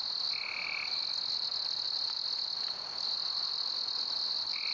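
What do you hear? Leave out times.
A steady, high-pitched trilling chorus of calling animals, broken now and then by brief pauses.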